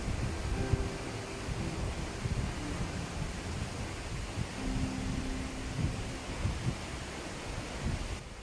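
Steady roar of a high waterfall, water plunging down a rock face into its pool, with some wind buffeting the microphone. It drops slightly in level about eight seconds in.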